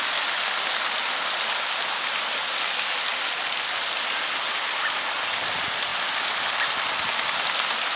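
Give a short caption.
Steady hiss and splash of water from a pond fountain.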